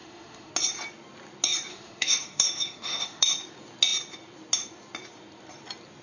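A metal spoon scraping and knocking against a small steel frying pan, about ten ringing clinks, as fried cashews and raisins are tipped out of it into a bowl of payasam.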